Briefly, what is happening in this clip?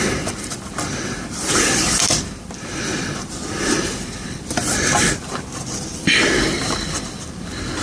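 Nylon paracord strands rubbing and swishing as they are threaded through a weave and pulled by hand, in faint irregular bursts.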